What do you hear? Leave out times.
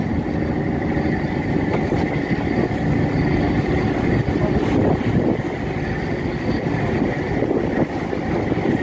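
A boat's engine running with a steady low hum, heard from on board the moving vessel, over a constant wash of noise.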